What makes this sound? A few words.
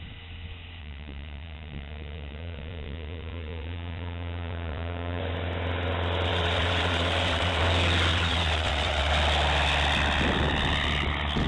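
light aircraft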